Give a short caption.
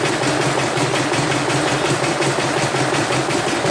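CNY E960 portable embroidery machine stitching out a design: a steady, fast clatter of needle strokes over an even motor hum.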